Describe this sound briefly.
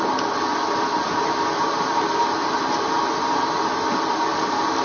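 Steady hiss of a hot-air rework station's blower, with a fixed fan tone, heating the glued-on back panel. Now and then come short, sharp scrapes of a metal pry tool on the shattered glass back of a Sony Xperia Z3.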